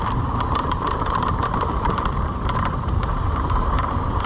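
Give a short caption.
Mountain bike ridden fast down a dirt flow trail: wind buffeting the microphone and tyres rolling over the dirt, with many small rattles and clicks from the bike and a steady buzz.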